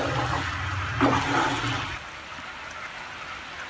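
Melted jaggery bubbling and sizzling in a nonstick pan as it is cooked down into syrup, stirred with a wooden spatula, with one louder stir about a second in. A low hum stops about halfway through, and the bubbling grows fainter after it.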